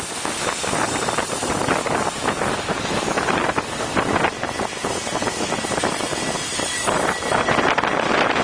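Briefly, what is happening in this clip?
A double-stack intermodal container train passing close by: a steady rumble of steel wheels on the rail, dotted with rapid clacks and knocks from the well cars. Wind buffets the microphone.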